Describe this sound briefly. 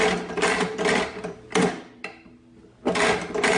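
Metal tools and steel kerosene-heater parts clattering and scraping in three short bouts.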